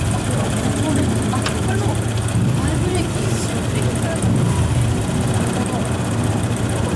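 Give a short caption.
A steady engine hum, like a motor idling at constant speed, with faint voices mixed in.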